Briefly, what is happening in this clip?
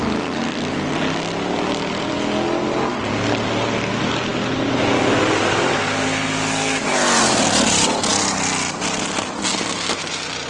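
GT race cars, a Corvette C6R's V8 among them, running hard through a corner, with more than one engine heard at once.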